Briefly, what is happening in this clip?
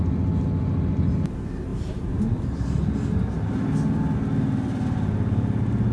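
A diesel train's underfloor engine running hard under power, heard inside the passenger carriage as a steady droning note over the running rumble.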